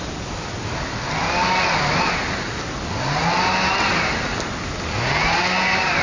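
A small engine revved in three short bursts about two seconds apart, each rising in pitch, holding briefly and falling back.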